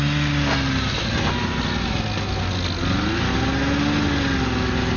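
1980 Scorpion Trail King snowmobile's 440 Cuyuna two-stroke engine running steadily as the sled is ridden across snow, its engine speed dipping briefly about three seconds in and then coming back up.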